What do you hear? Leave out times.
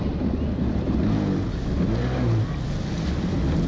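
Yamaha jet ski engine running at low speed, a steady low hum with wind buffeting the microphone.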